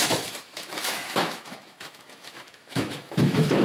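Rustling and crinkling of foam packing wrap and cardboard being handled during an unboxing, in scattered bursts with a brief lull about two seconds in and a louder burst of rustling near the end.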